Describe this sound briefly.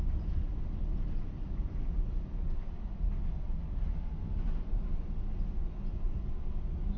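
Cabin noise of a MAN NL243 CNG city bus under way.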